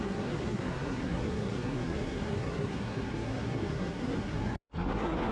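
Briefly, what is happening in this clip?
Water from a waterfall and rapids rushing over rocks, a steady wash of noise.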